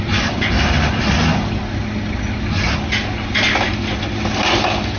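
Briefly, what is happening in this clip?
Vehicle engines idling with a steady low hum while a Toyota Land Cruiser is driven off a car-transporter trailer down its metal loading ramps.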